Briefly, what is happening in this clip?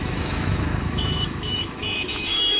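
Tractor diesel engines running as tractors pulling threshers drive past.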